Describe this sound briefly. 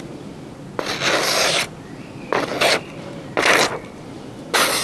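Cold Steel Survivalist drop-forged knife blade drawn through material in about eleven scraping slicing strokes.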